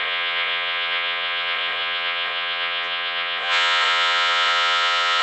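MTH HO-scale GP35 model locomotive's onboard sound system playing a diesel prime mover running steadily through its small speaker, then a single steady horn blast about three and a half seconds in that lasts about two seconds and cuts off.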